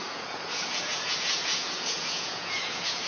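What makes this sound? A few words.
insects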